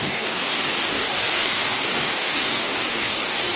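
Heavy rain pouring down steadily, an even, unbroken hiss.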